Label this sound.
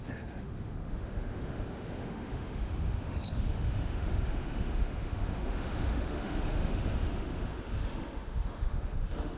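surf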